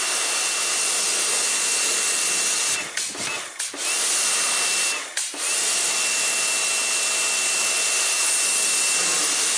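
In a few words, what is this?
pressure washer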